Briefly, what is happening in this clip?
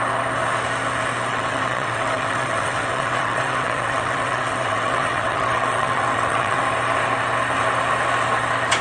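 Handheld plumbing gas torch heating a sweated copper pipe fitting for soldering.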